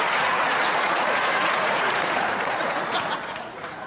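Theatre audience applauding, a dense patter of many hands clapping that fades away over the last second.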